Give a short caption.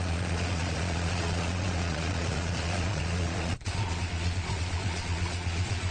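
Pontiac 462 V8 (a 421 bored and stroked) with Tri-Power triple carburettors running on an engine test stand.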